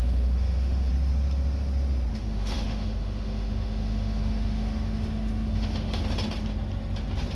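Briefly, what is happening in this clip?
Scania N230UD double-decker bus, with its five-cylinder diesel, heard from inside the passenger saloon while driving: a steady low engine drone and road noise.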